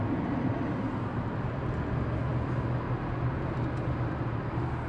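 Steady road and engine noise inside a car's cabin while driving at highway speed, with a constant low hum underneath.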